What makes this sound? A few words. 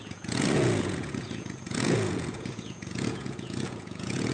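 motorcycle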